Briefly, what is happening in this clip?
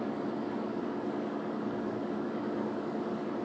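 Interior of a moving city bus: the engine drones and the tyres roll steadily on the road, with several held humming tones.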